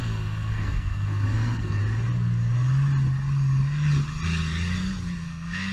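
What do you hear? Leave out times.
A 4x4's engine working at low revs up a steep rocky track.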